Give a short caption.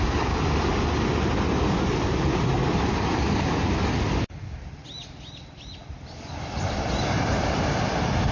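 Sea waves washing and foaming over shoreline rocks, with wind buffeting the microphone.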